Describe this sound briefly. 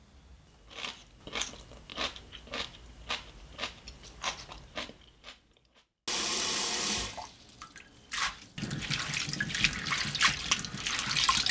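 Soybean sprouts being washed by hand in a bowl of water.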